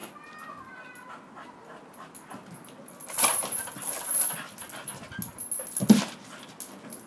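A dog playing at a hanging rope toy, with short whines early on, a loud rustling stretch about halfway through, and two short sharp sounds near the end.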